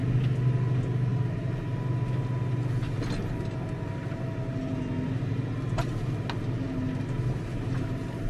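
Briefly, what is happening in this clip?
Tractor engine running steadily, heard from inside the cab, with a few sharp clicks.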